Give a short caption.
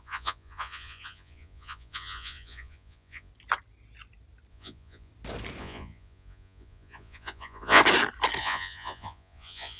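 Hands squishing and stretching sticky slime, giving a dense run of wet clicks and crackles.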